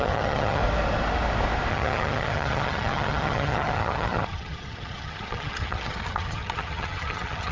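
Motorhome driving on a gravel dirt track: a steady rumble of engine and tyres with gravel crackle. About four seconds in it drops suddenly to a quieter crunching and ticking of gravel.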